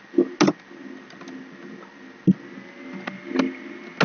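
Computer keyboard keystrokes and mouse clicks: about six separate sharp clicks, the loudest pair less than a second in.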